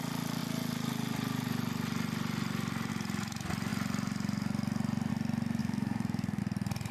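Old Springfield lawn tractor's small engine running steadily as the tractor drives along, with a brief dip in engine speed about three and a half seconds in.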